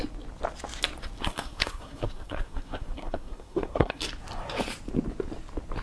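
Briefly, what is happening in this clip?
Close-miked eating sounds: biting and chewing a fondant-covered cake, with many short crunching sounds in quick succession.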